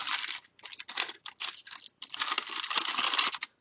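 Clear plastic bag crinkling and rustling as small cardboard die-cut pieces are handled and slid into it, in a few short bursts and then a longer stretch of about a second and a half near the end.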